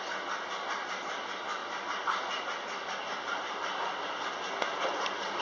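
Commercial washing machines running: a steady mechanical hum and hiss.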